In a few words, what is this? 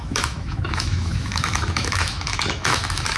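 plastic wrapper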